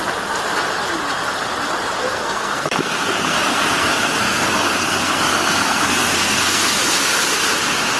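Rushing flood water on a street. After an abrupt cut about two and a half seconds in, a louder, steady rush and splash of water as a car ploughs through deep flood water, throwing up spray.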